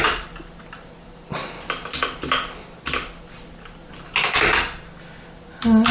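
Typing on a computer keyboard: scattered keystrokes in short, irregular runs, with a denser run of keys about three-quarters of the way through.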